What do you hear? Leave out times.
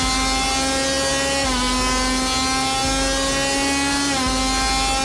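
KTM RC16 MotoGP V4 screamer race engine running on a dyno test bench: it holds a steady speed.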